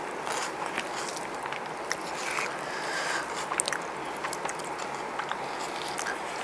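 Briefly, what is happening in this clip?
Eating sounds: hands mixing and scooping biryani rice on banana leaves and chewing, heard as scattered small clicks and crackles over a steady background hiss.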